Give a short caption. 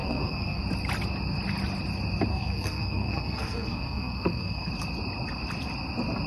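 Crickets trilling, a steady high-pitched tone without a break, with faint irregular clicks scattered through it.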